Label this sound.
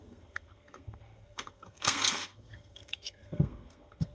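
electric screwdriver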